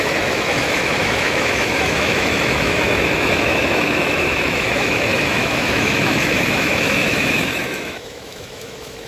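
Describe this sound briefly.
A long goods train of open wagons passing close by on the next track, a loud steady rush of wheel and rail noise heard from a moving passenger train.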